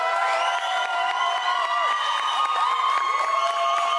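A crowd of guests cheering and whooping, many voices holding long high shouts at once, with a little clapping mixed in.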